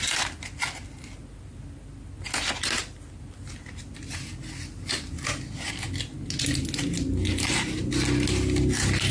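Clear plastic packaging crinkling and crackling in the hands, a few scattered crackles at first, then more frequent ones over the last few seconds.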